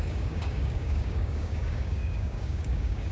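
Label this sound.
freight train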